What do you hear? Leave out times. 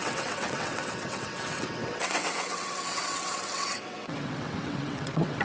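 Band saw running and cutting through a wooden frame piece, a steady hissing whine with two short breaks.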